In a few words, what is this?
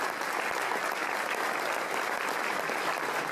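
applause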